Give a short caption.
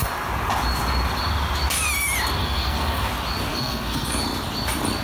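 Young calico kitten purring, a steady low rumble close to the microphone.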